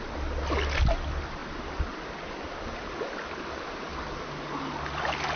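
Creek water running steadily over rocks, with a short thump about half a second in.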